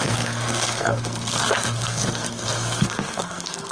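Bubble wrap and plastic packaging crinkling and rustling under hands, in small irregular crackles over a faint steady low hum.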